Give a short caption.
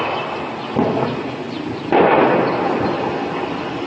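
Shelling heard across a town.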